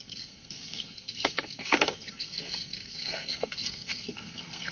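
Water splashing and dripping as a wire-mesh fish trap is hauled up out of the water beside a boat, with a quick run of sharp knocks about two seconds in, the loudest moment.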